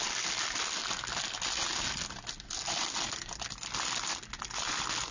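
Clear plastic packaging crinkling loudly as hands unwrap and handle it, a dense run of crackles with a few brief pauses.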